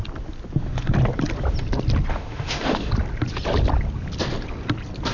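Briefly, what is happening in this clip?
Footsteps wading through shallow water, with irregular splashes.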